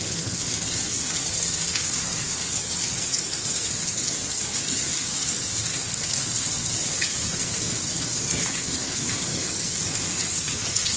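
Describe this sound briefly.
Steady rain falling in a thunderstorm, an even hiss.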